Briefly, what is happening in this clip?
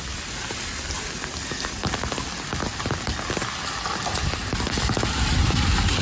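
Rain falling on an open umbrella overhead: a steady patter with many sharp drops tapping on the fabric.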